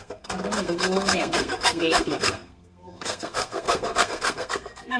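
Beetroot being grated on a metal box grater into a glass bowl: two runs of quick scraping strokes with a short pause about halfway.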